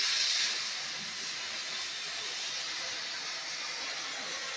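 Oxy-fuel cutting torch hissing steadily as it cuts across a steel truck leaf-spring plate. The hiss is louder and sharper for about the first second, then settles to a softer, even hiss.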